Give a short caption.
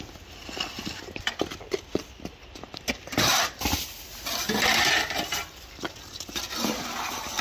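Snow shovels scraping over paving stones in irregular strokes, pushing slushy snow.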